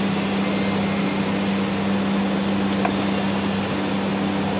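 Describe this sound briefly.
An S4 automatic nesting ATC CNC router running steadily at work: a constant loud machine hum under a dense rushing noise.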